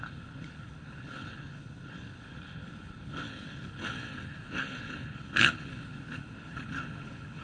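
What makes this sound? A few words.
motocross bikes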